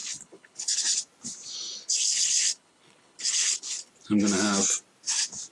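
A fine-tip pen scratching across paper in a series of short drawing strokes, with a brief vocal sound about four and a half seconds in.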